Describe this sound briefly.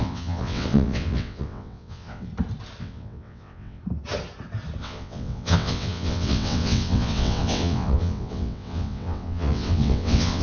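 Pit bull dogs running and play-wrestling on a hard floor: a dense patter of claws clicking and scrabbling, with dog scuffling noises.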